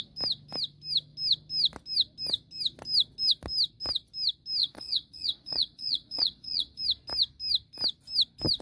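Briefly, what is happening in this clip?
Caged plain prinia (ciblek sawah) giving its rapid 'nembak' (shooting) call, a challenge to rivals.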